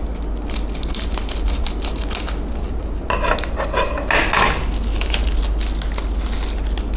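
Small plastic sachet of crispy cracker bits crinkling as it is snipped open with scissors and shaken out onto a plate of noodles, with light pattering of the bits landing and small clicks. Two sharper clicks come a little past halfway.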